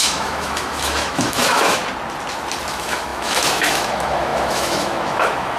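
Knocks and clunks of a timber board being laid on a Wadkin circular dimension saw's table and the saw's guard and fence being handled, the loudest a couple of thumps about one and a half seconds in. A steady workshop hum runs underneath.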